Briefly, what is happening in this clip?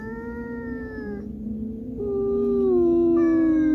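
Stray cats meowing in long, drawn-out calls that slowly fall in pitch, one after another and briefly overlapping.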